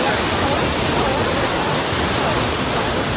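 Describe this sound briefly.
Ocean surf breaking and washing up a sandy beach, heard as a steady rushing noise with no letup.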